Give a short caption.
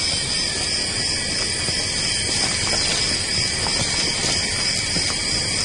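Rainforest insect chorus: a steady, high-pitched buzz of many insects, several layers of tone on top of one another.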